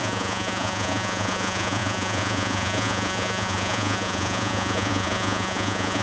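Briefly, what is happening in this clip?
Craftsman mulching push mower's Eager-1 6.75 single-cylinder engine running steadily at an even speed, just after it has been got working again.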